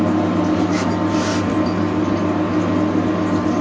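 Steady low hum with a faint even hiss from a stainless pot still heated on an induction hob, its black-currant mash boiling inside.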